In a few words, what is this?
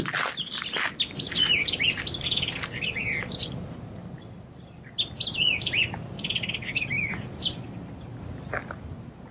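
bird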